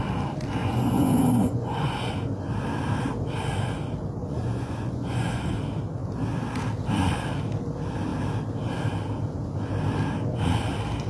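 A gathering doing breathed dhikr in unison: strong, breathy exhalations repeat in a steady rhythm, about three every two seconds. The loudest surge comes about one and a half seconds in.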